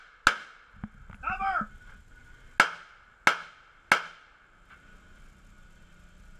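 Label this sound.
handgun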